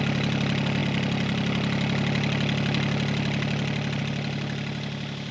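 Fishing boat's engine running steadily with a fast, even pulse, growing quieter over the last second or two.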